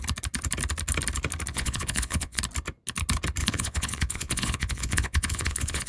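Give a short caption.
Typing on a Royal Kludge RK100 mechanical keyboard with clicky blue switches: a fast, dense run of key clicks that breaks off briefly several times.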